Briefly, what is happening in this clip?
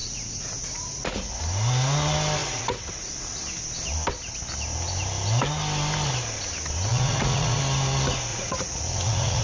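Axe chopping firewood.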